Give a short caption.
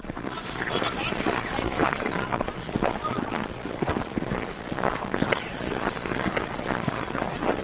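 Footsteps crunching on snow as someone walks, with people's voices in the background.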